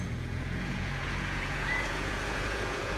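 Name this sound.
rain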